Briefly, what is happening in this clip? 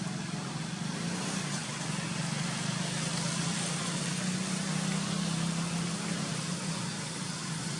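Steady low engine-like hum over a broad background noise.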